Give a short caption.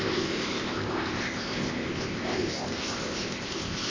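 Supercross dirt bikes racing on the track, their engines revving and echoing around an indoor stadium in a steady loud din.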